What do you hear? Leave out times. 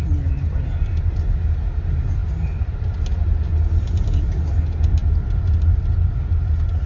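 Steady low rumble of a car's engine and tyres heard from inside the cabin while driving on a gravel road, with faint voices briefly in the background.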